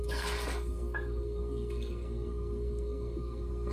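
Bourbon poured from the bottle into a small metal measuring cup: a brief splashing trickle about half a second in and another just at the end, over a faint steady hum.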